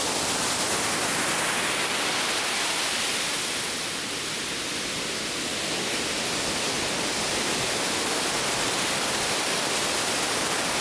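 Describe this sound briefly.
Ocean surf breaking and washing up on a sandy beach.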